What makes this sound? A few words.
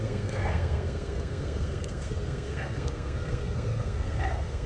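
vehicle engine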